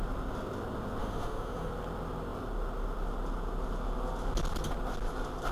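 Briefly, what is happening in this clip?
Mercedes-Benz Citaro G C2 articulated bus running on the move, its engine and drivetrain getting gradually louder, with a few short rattles and clicks.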